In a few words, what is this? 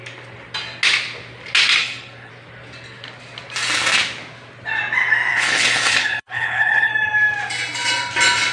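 rooster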